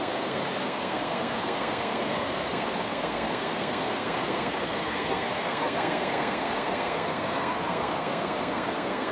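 Waterfall pouring into a rock pool: a steady rush of falling water.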